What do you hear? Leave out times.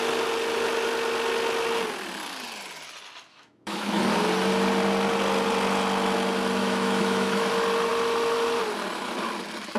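Electric jigsaw cutting through a plastic cooler lid.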